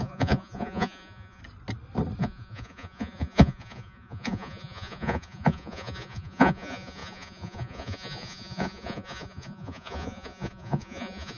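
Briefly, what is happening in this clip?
Slip-joint pliers working a drilled-out brass fitting loose from the threaded spout of an outdoor hose bib: irregular metallic clicks and knocks as the jaws grip, turn and reset on the metal.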